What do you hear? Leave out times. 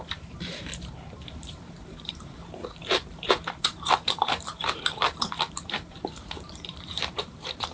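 Close-miked eating sounds: a spoon and chopsticks clicking and clinking against a ceramic bowl, with sipping of broth and chewing.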